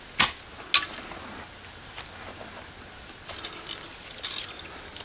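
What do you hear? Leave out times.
Hand work in a pit of loose soil: scattered sharp knocks and clicks from tools and timber, with short bursts of scraping and rustling in the dirt.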